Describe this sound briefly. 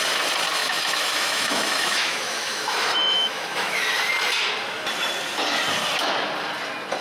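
Car assembly-line noise: a steady machinery hiss with many scattered clicks and clanks of parts and tools, and short whirring runs of a cordless power tool fastening suspension and brake parts.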